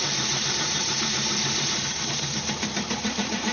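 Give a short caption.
Myford ML7 metal lathe running under cut, turning a metal bar, a steady machine noise with a high whine.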